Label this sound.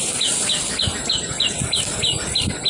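bird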